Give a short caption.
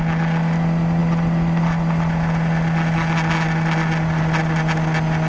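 Motorcycle engine running hard at a steady pitch while riding, with wind rushing over the microphone.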